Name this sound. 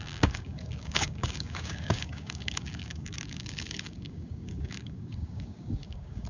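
footsteps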